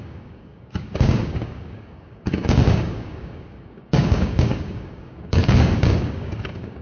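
Aerial firework shells bursting in quick succession, about one every second or so and some in close pairs. Each loud bang is followed by a long rolling echo that fades away.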